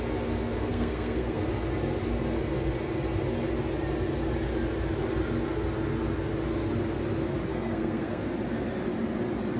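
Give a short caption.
Industrial fan of a powder-coating installation running steadily: an even rushing of air with a low hum underneath.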